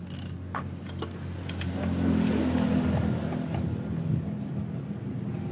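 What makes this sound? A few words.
engine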